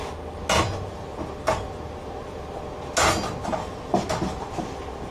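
Handling clatter in a workshop: a few sharp knocks and taps of objects being moved and set down, the loudest about three seconds in, followed by lighter ticks.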